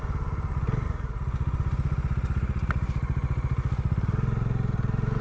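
Bajaj Dominar 400's single-cylinder engine running steadily while riding, its pitch rising in the last couple of seconds as the bike accelerates.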